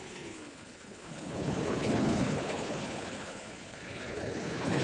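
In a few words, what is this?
sea waves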